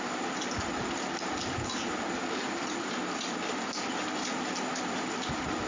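Fingers mixing rice with chicken curry on a steel plate: soft squishing with many small scattered clicks, over a steady low hum.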